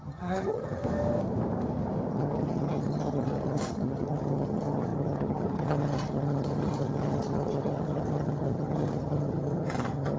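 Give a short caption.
Steady running noise of a freight work tram heard from on board: wheels rolling on the rails and the car's running gear rumbling.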